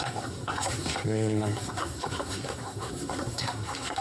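Hand ratchet clicking in short uneven runs as a motor-mount bracket bolt is turned out by hand, with a short low hum about a second in.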